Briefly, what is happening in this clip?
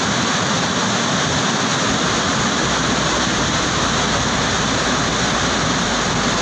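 Waterfall: a heavy flow of brown water pouring over rock ledges in a loud, steady rush.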